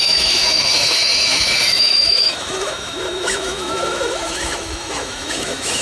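Electric RC rock crawler's motor and drivetrain whining high and steady, with a hiss, as it creeps over rock. The whine cuts off abruptly about two and a half seconds in, leaving only faint background sounds.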